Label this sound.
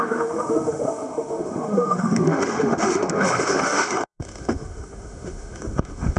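scuba bubbles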